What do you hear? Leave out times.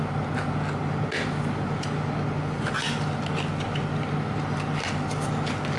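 Small cardboard box being opened by hand: scattered clicks, taps and rustles of the box flaps and a folded paper leaflet being handled, over a steady low hum.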